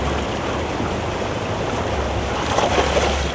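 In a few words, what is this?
water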